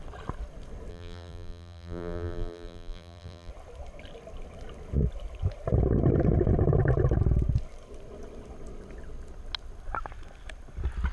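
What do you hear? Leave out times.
Muffled underwater sound of water gurgling and sloshing around a submerged camera.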